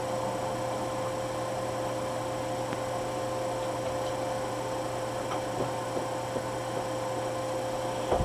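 Steady electrical hum, with a few faint clicks in the second half.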